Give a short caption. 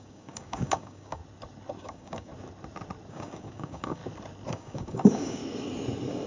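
Handling noise: irregular clicks, taps and rustling as charging leads with XT60-type plugs are moved and plugged into a battery charger, with a few sharper clicks standing out.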